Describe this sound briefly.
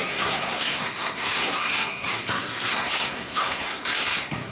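Camera shutters clicking in quick, irregular bursts, with several short high beeps from camera autofocus confirmation.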